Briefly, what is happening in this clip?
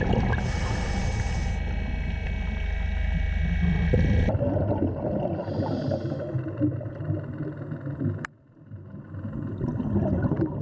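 Underwater recording.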